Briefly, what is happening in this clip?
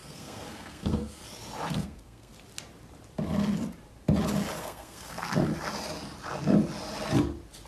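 A plastic wide-tooth comb dragged through wet acrylic pouring paint and scraping over a stretched canvas, in a series of uneven strokes, each a soft swish, some with a dull bump.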